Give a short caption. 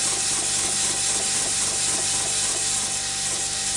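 Twin oscillating-cylinder model steam engine running on compressed air, a steady hiss of air with fast, even exhaust beats from the cylinders. Part of the hiss is a blow from the left-hand cylinder, whose face is not sealing tightly against the port face.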